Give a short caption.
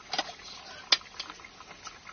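Steel spoon and ladle clinking and scraping against a steel bowl and a kadai, with the curry gravy simmering. The clinks are irregular and sharp.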